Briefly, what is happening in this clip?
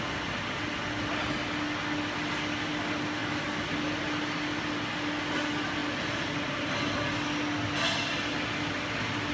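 CNC pipe bending machine running with a steady hum over workshop machine noise.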